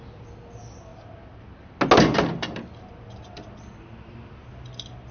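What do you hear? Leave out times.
Objects dropped into a plastic wheelie bin.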